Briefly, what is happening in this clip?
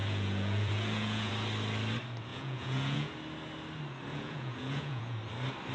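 Off-road 4x4's engine revving hard: held high for stretches.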